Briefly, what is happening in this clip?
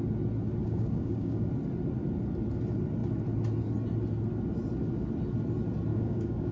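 Steady cabin drone of an Airbus A330 in flight, heard beside its Rolls-Royce Trent 700 engine: an even, low rumble of engine and airflow noise.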